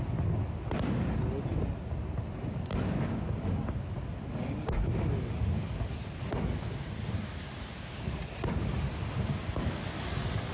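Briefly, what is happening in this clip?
Fireworks bursting overhead.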